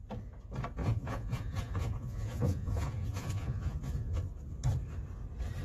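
Plastic trigger-spray head being screwed onto a plastic spray bottle: faint scraping from the threads and handling, with a few small clicks.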